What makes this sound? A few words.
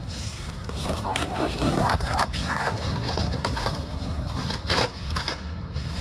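skateboard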